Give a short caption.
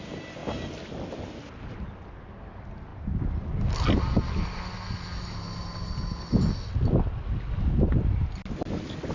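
Wind buffeting the microphone and rod-and-reel handling.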